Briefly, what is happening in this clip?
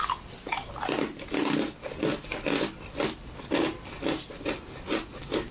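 Cookies being bitten and chewed close to the microphone.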